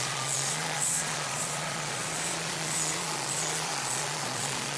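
Jeep Wrangler engine running with a steady low drone that keeps one pitch as the Jeep crawls along a snowy trail.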